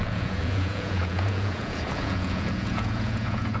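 Pickup truck engine running close by, a steady low drone.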